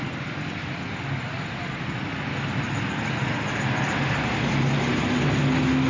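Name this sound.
vehicle engine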